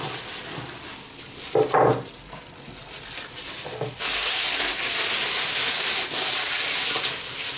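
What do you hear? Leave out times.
A thin clear plastic bag rustling and crinkling as it is handled, in two long stretches.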